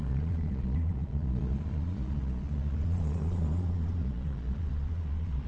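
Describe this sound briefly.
Classic cars and a pickup rolling past one after another at low speed, their engines making a steady, deep exhaust rumble that shifts in pitch as each vehicle goes by.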